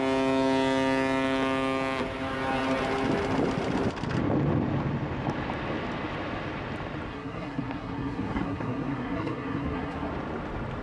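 A deep ship's horn blast, held steady for about three seconds and then cut off. It is followed by a continuous rumbling wash with scattered cracks and thumps: sea ice being broken by an icebreaker's hull, with wind.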